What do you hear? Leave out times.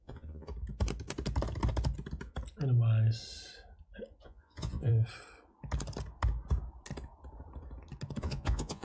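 Typing on a computer keyboard: quick runs of keystrokes with short pauses.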